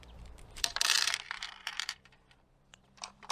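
A roll of Mentos being opened and handled with rubber-gloved hands: a loud rustle of the wrapper tearing about halfway through, then a few light clicks as the mints are handled.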